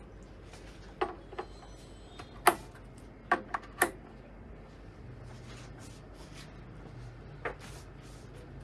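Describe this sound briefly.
Irregular clicks and knocks of XLR cable connectors being handled and plugged into the jacks of a Yamaha MG10XUF mixer.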